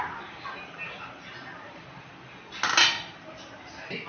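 Steel slotted ladle stirring khichdi in a metal kadai, clinking and scraping against the pan, with one loud metal-on-metal clank about three seconds in.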